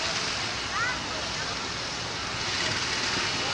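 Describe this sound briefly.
Air rushing over the microphone of a camera riding on a swinging Slingshot reverse-bungee capsule: a steady hiss of wind noise, with faint voices under it.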